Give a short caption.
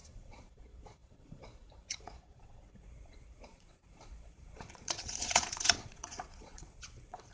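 Siamese cat crunching and chewing lettuce leaves: a steady run of quick, crisp bites.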